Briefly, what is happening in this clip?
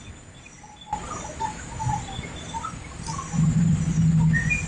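Outdoor ambience: birds chirping in many short, scattered calls.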